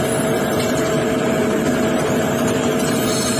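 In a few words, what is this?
drill press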